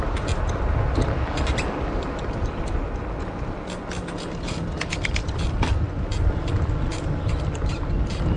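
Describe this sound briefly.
Wind buffeting the action camera's microphone as an e-bike rides along a park path.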